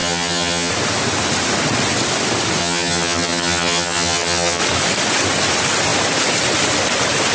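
Shallow mountain stream rushing and splashing over boulders, a steady rush of water that grows a little louder in the second half.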